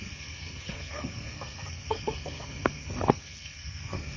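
Chickens in a coop giving short clucks as a rooster is placed on the roost among the hens, with two sharp knocks about two and a half seconds in.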